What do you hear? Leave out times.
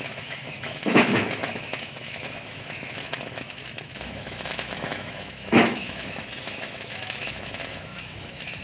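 Electric arc of a stick electrode from an inverter welding machine crackling and sizzling as it melts through steel rebar to cut it. It runs continuously.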